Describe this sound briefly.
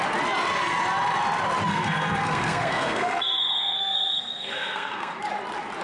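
Spectators in a gym shouting and cheering at a wrestling match.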